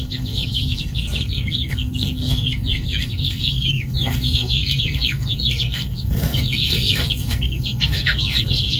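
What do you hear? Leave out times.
A group of young chicks peeping continuously, many short high chirps overlapping without a break, over a low steady hum.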